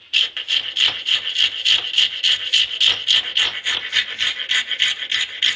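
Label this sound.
file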